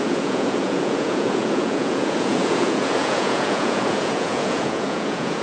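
Ocean surf and foamy whitewater washing in over rocks: a steady rushing noise.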